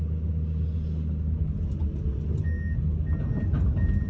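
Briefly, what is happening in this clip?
Komatsu 210 hydraulic excavator's diesel engine running steadily under load, heard from inside the cab.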